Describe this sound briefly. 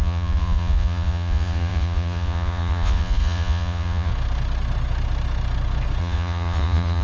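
Western Star semi truck's diesel engine running steadily, heard from inside the cab as a low rumble.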